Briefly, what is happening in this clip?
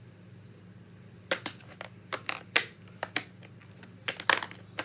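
Art supplies clattering.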